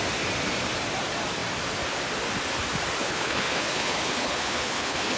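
Steady wash of surf breaking on a sandy beach, mixed with outdoor wind noise, with no single sound standing out.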